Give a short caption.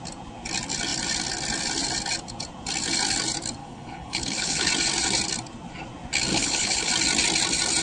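Large scraper cutting the face of a spinning maple disc on a wood lathe.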